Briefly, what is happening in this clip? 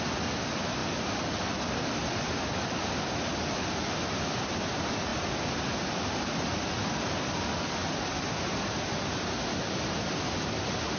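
Rushing roar of the Piracicaba River's muddy rapids in flood, a steady loud noise.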